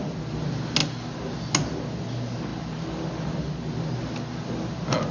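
Scattered sharp clicks of a lock pick working the pin stacks of a home-built challenge lock with serrated pins, under tension. The loudest click comes a little over one and a half seconds in, and a quick run of clicks comes near the end.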